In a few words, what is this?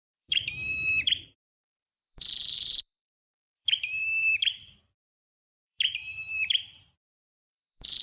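tailorbird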